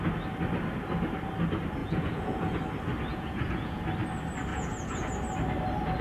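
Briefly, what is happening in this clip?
Preserved steam locomotive working a train, a steady rumble of exhaust and rail noise.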